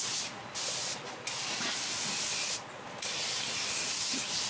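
Aerosol can of foaming cleaner spraying onto a car's engine bay, a loud hiss in four bursts with short pauses between them.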